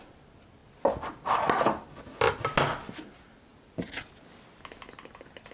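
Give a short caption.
Pierogi dough being handled on a kitchen worktop: scattered knocks and taps of a dough scraper and hands on the surface, with short scraping and slapping sounds as the dough is pressed and kneaded.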